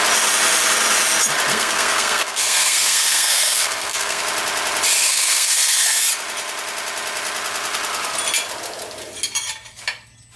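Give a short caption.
Steel plate clattering as it is handled.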